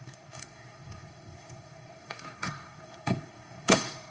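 Fluffy white slime with styrofoam beads being squeezed and poked by hand, giving a handful of sharp clicks and pops from trapped air. The pops are sparse and faint at first and louder toward the end.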